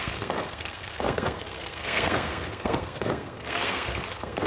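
Aerial fireworks going off overhead: a string of sharp bangs at uneven intervals, with hissing and crackling from the glittering bursts between them.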